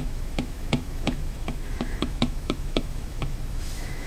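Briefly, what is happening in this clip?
Apple Pencil tip tapping on the iPad's glass screen during short smudging strokes.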